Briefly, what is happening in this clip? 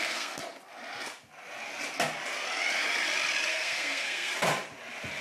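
Small electric toy RC car driving and skidding across a hard floor: a whirring motor whine that rises and falls in pitch, with the tyres rubbing and scraping. About five sharp knocks break in.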